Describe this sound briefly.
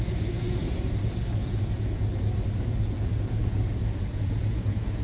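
Steady low outdoor rumble.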